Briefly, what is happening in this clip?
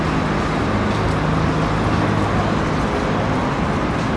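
Steady background din of an engine running somewhere out of sight, with a constant low hum and a wash of traffic-like noise.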